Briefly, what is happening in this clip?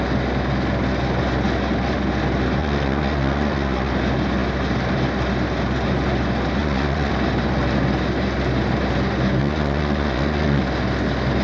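A Sonalika tractor's diesel engine idles steadily.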